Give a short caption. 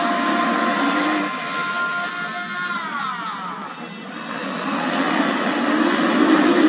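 A pack of motocross bikes racing, many engines revving hard together and swelling and fading as the riders pass.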